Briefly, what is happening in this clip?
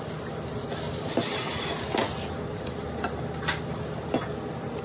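Close-up eating sounds of fried chicken and rice eaten by hand: chewing and pulling at the chicken, with scattered sharp clicks and taps.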